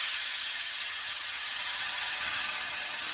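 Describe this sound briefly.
Compressed air hissing from a Class 483 ex-1938 tube stock train's pneumatic system.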